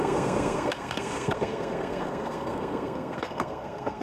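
Skateboard wheels rolling over concrete, loudest in the first second, with a few sharp clacks of the board about one to one and a half seconds in and two more near the end.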